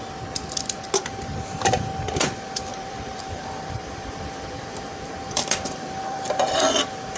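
Small scissors snipping through the clear plastic seal stickers on a plastic-windowed box: a string of sharp clicks and snips, the loudest about two and a half seconds in. The plastic packaging crinkles briefly near the end.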